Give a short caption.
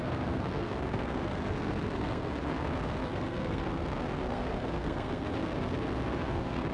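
Columbia 400's engine at takeoff power together with the rush of airflow over a camera mounted outside the plane: a loud, steady, dense noise through the takeoff roll and climb-out that hardly changes at lift-off.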